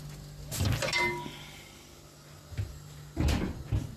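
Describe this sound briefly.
Footsteps on a hard floor and a refrigerator door being opened and shut.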